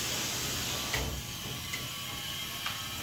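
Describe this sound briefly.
Steady hiss with a few faint knocks.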